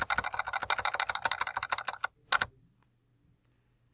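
Typing on a computer keyboard: a quick run of keystrokes for about two seconds, then two more keystrokes.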